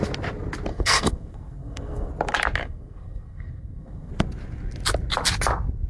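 A string of irregular sharp pops and cracks over a low rumble, the loudest about two and a half seconds in: HHO (oxyhydrogen) gas igniting as a motorbike is run on HHO alone.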